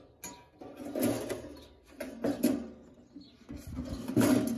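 A thick magazine shoved into a stainless-steel wall mailbox slot, paper scraping and the metal flap rattling in several pushes, the last push near the end the loudest.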